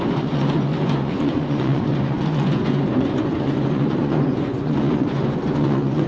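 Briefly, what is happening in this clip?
Ear corn elevator running: a steady drive hum with the chain and flights clattering along the metal trough and ears of corn knocking as they are carried up.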